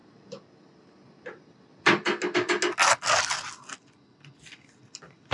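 Clear plastic clamshell food container being opened: a quick run of snapping clicks as the lid's tabs pop free, then crinkling of the thin plastic, followed by a few lighter clicks and a sharper snap near the end.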